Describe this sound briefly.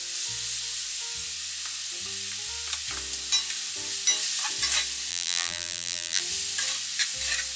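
Diced vegetables and sausage sizzling in oil in a stainless steel frying pan, stirred and tossed with a plastic spatula that knocks and scrapes against the pan many times.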